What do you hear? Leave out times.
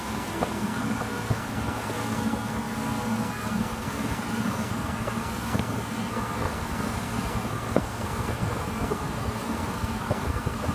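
Outboard motor of a motorboat running steadily at speed while towing, a low even drone, with wind buffeting the microphone and the rush of the churning wake.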